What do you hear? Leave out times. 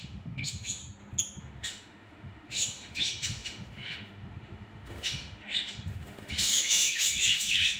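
A cage of budgerigars chirping and chattering, with wings flapping as birds fly about.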